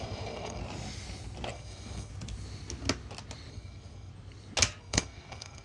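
Hard plastic clicks and knocks from a Fantom İkoncan bagless vacuum's clear dust container and its latch being handled, the machine switched off. A few scattered clicks, with two louder ones near the end.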